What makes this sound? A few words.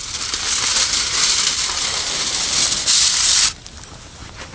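rustling bags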